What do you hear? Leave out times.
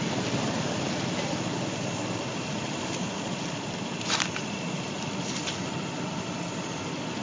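Steady outdoor background noise with a few brief crackling rustles.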